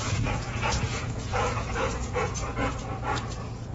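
A dog panting in short breaths, about two or three a second, with a couple of low thumps in the first second.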